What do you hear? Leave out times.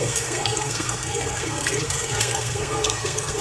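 Eggs frying in hot oil in a pan: a steady sizzle with scattered crackling pops, and a wooden spatula scraping and pushing in the pan now and then.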